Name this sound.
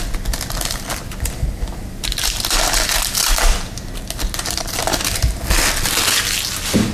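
card pack wrapper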